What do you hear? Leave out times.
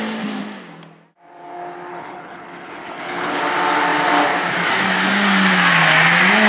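Renault 5 hillclimb race car under hard throttle.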